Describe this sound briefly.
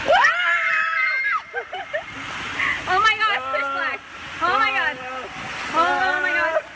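Riders screaming and shrieking in repeated high-pitched outbursts over the rush and splash of water as a raft slides down a water-park slide.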